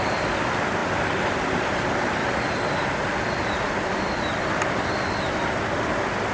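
Steady rushing noise, with faint short high chirps now and then.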